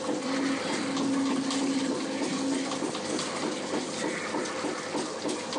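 Baby's doorway jumper creaking and ticking faintly as the baby bounces in it, about three ticks a second, over a faint steady hum.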